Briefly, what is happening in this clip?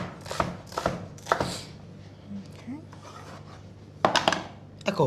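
Chef's knife chopping an onion on a cutting board.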